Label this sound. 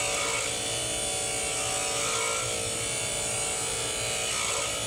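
bench grinder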